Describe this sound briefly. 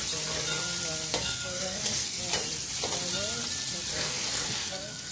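Freshly added raw sliced onions sizzling in hot oil in a kadai.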